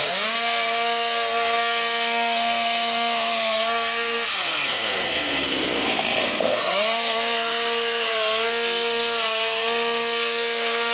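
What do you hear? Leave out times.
Two-stroke chainsaw running at full throttle while cutting into a standing tree trunk.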